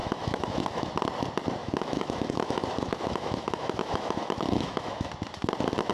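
Consumer fireworks, several multi-shot cakes firing stars at once: a rapid, continuous run of sharp pops, many a second, over a steady hiss.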